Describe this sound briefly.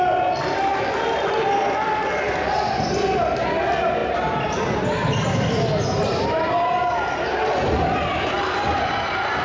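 Basketball game sound in a gymnasium: a basketball dribbled on the hardwood court, with crowd and player voices throughout.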